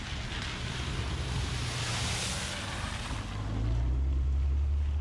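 A car driving through a shallow ford, its tyres splashing through the water, with the splash loudest about two seconds in. A low rumble swells louder from about four seconds in.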